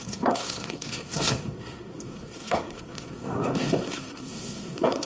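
A small table knife chopping down through soft Play-Doh and knocking on a plastic cutting board: a few sharp, irregular knocks.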